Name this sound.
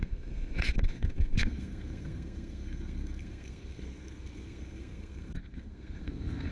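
fishing tackle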